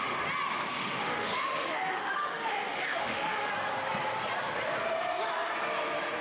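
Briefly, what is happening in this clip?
Live gym sound of a basketball game: the ball bouncing on the hardwood court and sneakers squeaking, with people's voices echoing in a large hall.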